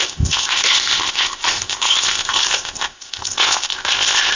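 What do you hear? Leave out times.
Indian ringneck parrot's beak tugging and tearing at the plastic wrapper of a biscuit packet: irregular crinkling and crackling of plastic, broken by a few short pauses.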